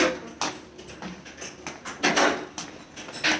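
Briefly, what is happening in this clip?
Several scattered knocks and clicks.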